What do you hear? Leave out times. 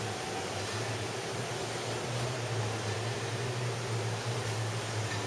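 Brewery bottling line running: a steady low hum over a dense mechanical rush from the filler and bottle conveyors.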